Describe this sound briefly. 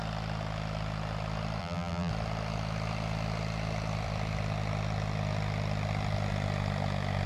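Deutz-Fahr Agromaxx 60 tractor's diesel engine running under load while pulling a three-bottom plough through the soil. It is a steady drone that grows louder as the tractor comes closer.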